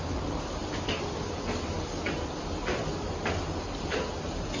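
Wind buffeting the microphone as a steady low rumble, with light clicks repeating a little under twice a second.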